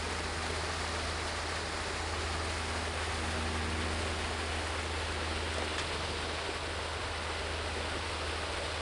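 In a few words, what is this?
fountain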